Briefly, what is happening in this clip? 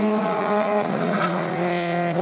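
Honda VTEC engine revved hard in the gears, its note climbing and dropping back several times as it is pulled up into the VTEC range and shifted.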